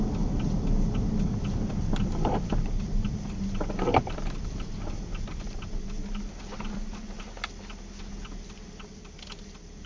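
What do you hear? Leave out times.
Fire apparatus on an emergency run.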